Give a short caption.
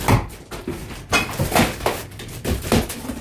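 Cardboard box being opened by hand: packing tape ripped off and the flaps pulled open. It comes as a run of irregular ripping and scraping noises, with short pauses.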